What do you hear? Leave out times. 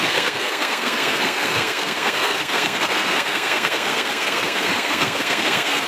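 Heavy rain pouring steadily onto grass and banana leaves.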